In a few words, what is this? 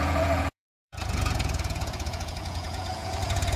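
tractor engine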